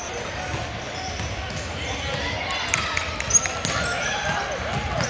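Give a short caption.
Basketball game in a large, echoing gym: a basketball bouncing on a hardwood floor amid overlapping background voices from players and spectators.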